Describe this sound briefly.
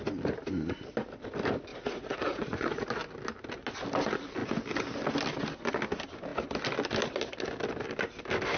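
Cardboard box and clear plastic packaging tray being handled and opened: irregular crinkling, scraping and light knocks, with a few sharper taps.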